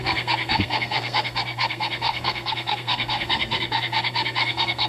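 Pug panting rapidly with its mouth open, short breathy pants in a quick, even rhythm of about six a second.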